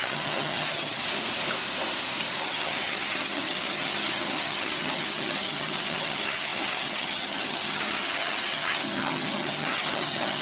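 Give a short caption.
High-pressure water jet from a self-service car wash spray wand, hitting a car's bodywork as a steady hiss of spray.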